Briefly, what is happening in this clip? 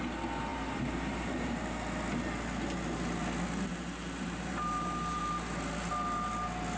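New Holland LS190 skid steer's diesel engine running steadily as the loader is driven about.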